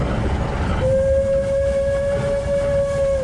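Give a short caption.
Shay geared steam locomotive SL-31 running, its bevel gears and running gear clattering, with three steady steam-whistle blasts.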